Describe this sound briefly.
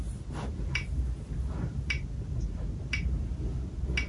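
Online spinner wheel ticking faintly through computer speakers as it turns slowly.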